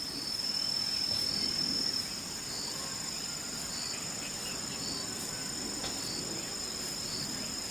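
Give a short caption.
Insects trilling steadily at a high pitch.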